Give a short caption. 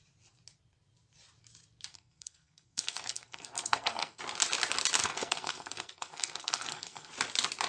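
Clear plastic packaging crinkling as it is handled.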